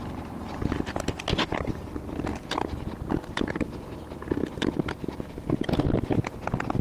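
Irregular clicks, taps and scrapes of a screwdriver working screws out of the plastic housing of a Makita cordless chainsaw. A louder clatter about five and a half seconds in, as the screwdriver is set down on the table.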